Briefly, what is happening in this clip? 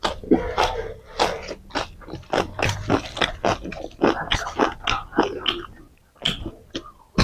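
Close-miked mouth sounds of eating fried pork, rice and raw leafy greens: irregular chewing and crunching.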